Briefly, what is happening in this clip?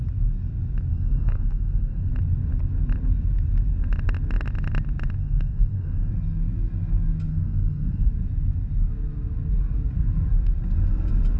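Car driving along a road: steady engine and road rumble, the engine note rising and falling gently with speed.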